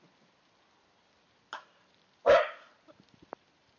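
A dog gives one loud bark about two and a half seconds in, with a shorter, sharper yap a little before it. These are play barks from two dogs chasing each other.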